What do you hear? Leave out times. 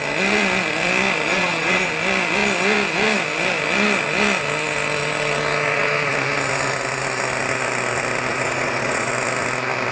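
Small two-stroke glow-fuel (nitro) engine of a radio-controlled buggy running steadily.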